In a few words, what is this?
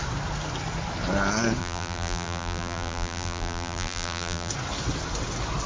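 ambience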